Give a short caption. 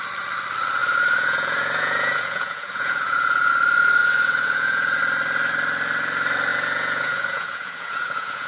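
Yamaha V Star 650's V-twin engine pulling away and accelerating.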